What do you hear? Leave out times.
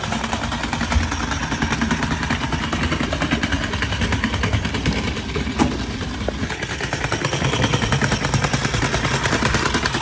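Small motor and gears of a walking toy horse running.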